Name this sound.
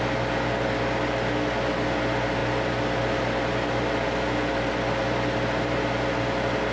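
radio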